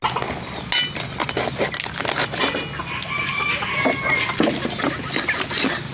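Chickens clucking, mixed with a string of sharp clicks and knocks.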